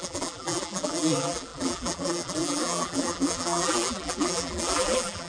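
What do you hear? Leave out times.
Honda CR500's single-cylinder two-stroke engine at racing speed, heard from on the bike, its pitch surging up and dropping back again and again as the throttle is worked over the rough track. Short knocks and clatter from the bike over the ruts run through it.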